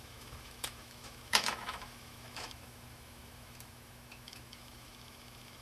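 A few small clicks and taps as an SO-239 connector and copper wire are handled, the loudest about one and a half seconds in, followed by a few faint ticks.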